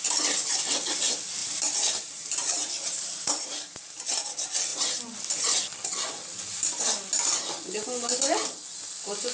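Metal spatula scraping and stirring spiced taro corms around a metal wok in repeated strokes over a steady sizzle. The taro is being fried dry with no water added, nearly done.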